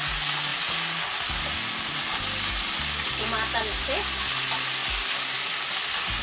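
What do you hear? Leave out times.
Chicken pieces frying in oil in a stainless steel sauté pan, a loud, steady sizzle with sharp pops and clicks now and then, as a spatula stirs and turns the meat in the pan. The chicken is at the stage of cooking through after browning.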